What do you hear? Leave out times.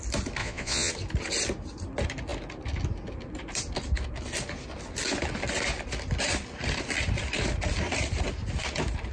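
Packaging of a cardboard Pokémon card collection box being torn, crinkled and worked open by hand, with many irregular clicks and taps.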